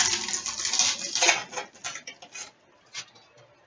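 Foil wrapper of a 2011/12 Panini Titanium hockey card pack crinkling and tearing as it is opened, busiest in the first second and a half, then a few lighter rustles as the cards are handled, dying away near the end.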